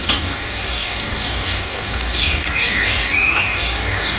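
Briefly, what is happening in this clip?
Small birds chirping and calling again and again, short notes with a few longer rising and falling calls, over a steady low rumble.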